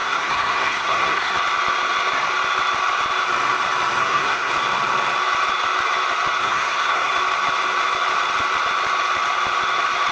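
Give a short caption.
Bench milling machine running with an end mill taking light facing cuts on a model-engine casting.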